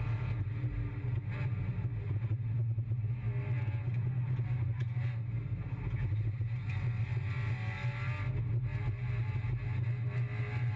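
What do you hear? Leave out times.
Kia Picanto race car's engine driven hard on track.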